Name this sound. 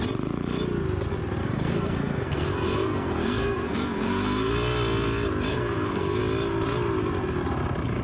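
motorcycle engine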